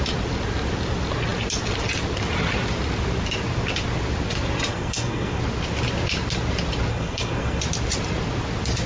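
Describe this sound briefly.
Small, sharp metal clicks and taps, scattered and irregular, from an Ultrean air fryer's rotisserie fork and thumbscrew being handled and screwed onto the spit, over a faint steady low hum.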